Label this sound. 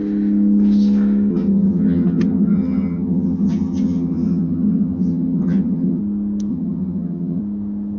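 church bell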